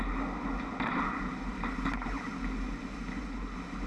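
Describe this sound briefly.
Trolleybus running under overhead wires, heard from the roof: a steady rumble of travel and wind on the microphone, with many sharp clicks and knocks as the trolley pole shoes slide along the wires and over their hangers.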